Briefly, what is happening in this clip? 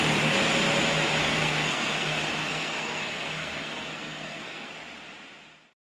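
JR Kyushu KiHa 185 series diesel multiple unit pulling away, its diesel engines roaring hard under load with a faint whine rising in pitch.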